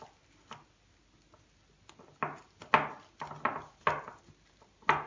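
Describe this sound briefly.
Soft knocks and rustles of hands pressing warm semolina halva into a glass bowl lined with cling film, the bowl bumping against the counter.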